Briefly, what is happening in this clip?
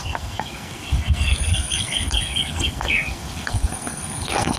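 Wild birds chirping and twittering: many short, faint chirps throughout. Scattered sharp clicks and crackles run under them.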